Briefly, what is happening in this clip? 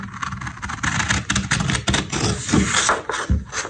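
Scissors cutting through paper along a pattern outline: irregular runs of snips and rasping blade strokes through the sheet, broken by short pauses as the paper is turned.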